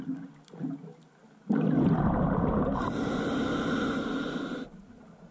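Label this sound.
scuba bubbles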